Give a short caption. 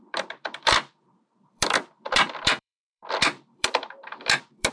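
Magnetic balls clicking sharply as they snap together, in quick irregular clicks.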